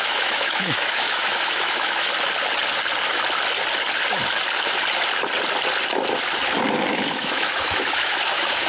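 Shallow water flowing and trickling steadily, with a brief slosh about six and a half seconds in as hands work in the water.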